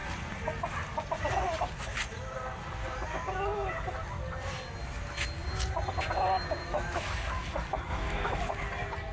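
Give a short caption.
Black Australorp chickens clucking in short runs of quick notes as they forage and peck, with a low steady rumble underneath.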